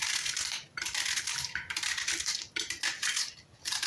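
Small kitchen knife cutting through a raw red onion held in the hand: crisp, crunchy cuts in short bursts about once a second.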